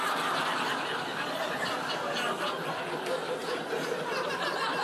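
Theatre audience laughing at a punchline, loudest at first and dying down to scattered chuckles.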